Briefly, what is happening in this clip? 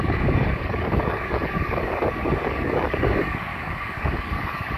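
Jet engines of a taxiing four-engine Airbus A340-213 (CFM56 turbofans) running at low taxi power: a steady whine over a rumble.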